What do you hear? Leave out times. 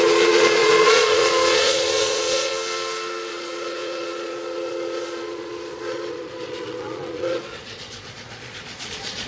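Steam locomotive No. 7470 coming on with a rumble.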